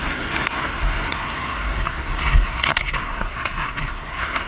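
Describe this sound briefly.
Dirt bike engine heard close up from the bike itself while it is ridden over a motocross track, swelling and dropping as the throttle opens and closes, with wind noise on the microphone.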